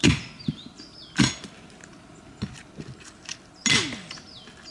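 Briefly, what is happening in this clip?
Dry wood being chopped and broken.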